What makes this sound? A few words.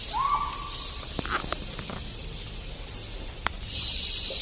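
dog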